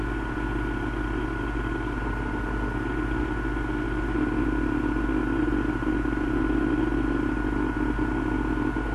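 Steady hum and hiss with a constant thin whine above it, unchanging throughout, with no distinct events.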